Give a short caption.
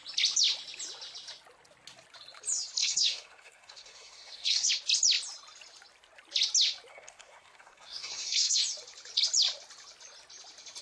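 Female bar-winged prinia (ciblek) calls used to lure males.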